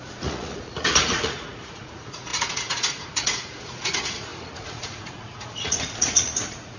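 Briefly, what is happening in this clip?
A series of clunks and knocks from a drink vending machine as a plastic bottle is dispensed and taken out past the flap of the bottom delivery slot.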